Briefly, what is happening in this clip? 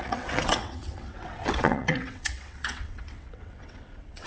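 Irregular clicks and light metallic clatter of hand tools being worked on the car's cooling-system fittings, over a low steady hum.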